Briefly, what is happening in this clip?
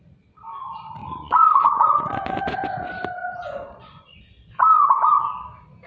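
Zebra dove (perkutut) cooing.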